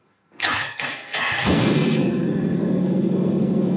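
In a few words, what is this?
car engine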